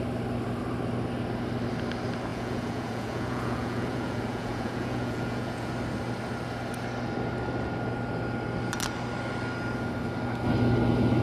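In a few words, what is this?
motor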